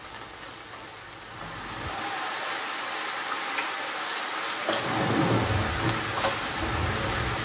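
Diced onions sizzling in hot oil in a frying pan. The sizzle grows louder about one and a half seconds in, with a few sharp pops and some low rumbling later on.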